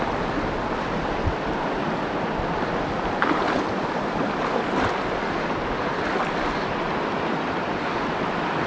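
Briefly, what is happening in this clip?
Shallow river riffle rushing over a cobble bed, a steady even wash of moving water.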